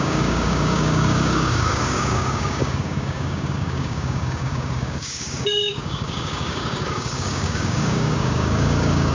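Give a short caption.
Riding a motorcycle through dense road traffic: steady engine and wind rumble.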